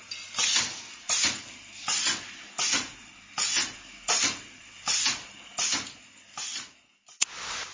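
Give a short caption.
A machine running through a repeating cycle.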